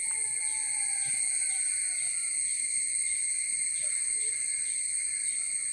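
Chorus of insects such as crickets: a steady high-pitched buzzing from several insects at once, one of them pulsing about twice a second.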